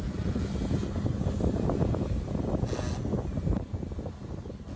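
Wind buffeting the microphone, a loud uneven rumble over a steady low hum, with a short hiss about three seconds in; it eases off near the end.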